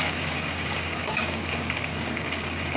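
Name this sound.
stir-frying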